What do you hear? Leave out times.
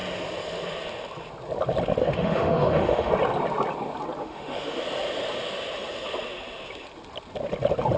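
Scuba diver breathing through a regulator underwater.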